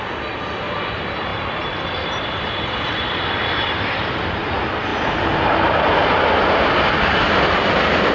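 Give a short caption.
Air Canada Boeing 777's GE90 turbofan engines heard as it lands and rolls out: a faint high whine.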